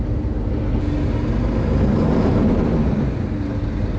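Tata 916 bus's 3.3-litre four-cylinder diesel engine idling steadily, heard from the driver's cab, a low steady rumble that swells slightly a couple of seconds in.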